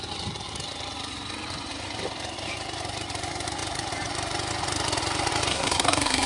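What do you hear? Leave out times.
Small walk-behind petrol power tiller running steadily, its rotary tines churning through wet paddy mud.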